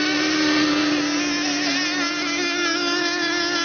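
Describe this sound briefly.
Several nitro-powered Sport 40 RC racing boats running flat out, their small two-stroke glow engines giving a steady high-pitched whine.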